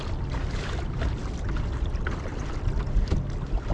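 Wind buffeting the microphone, with water slapping against the hull of a small boat on choppy water.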